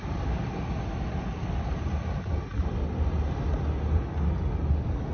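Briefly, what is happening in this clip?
Steady low outdoor rumble.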